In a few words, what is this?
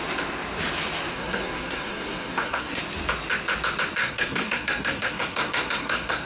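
spoon and bowl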